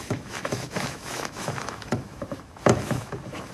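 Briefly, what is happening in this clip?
Irregular light clicks and metallic clinks of a ratchet, extension and 13 mm socket being handled and fitted onto the battery hold-down bolt.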